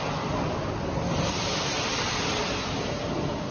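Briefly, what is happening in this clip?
Triple-expansion steam pumping engine in operation, a steady rush of steam and moving machinery that swells and eases a few times, with visitors' voices in the background.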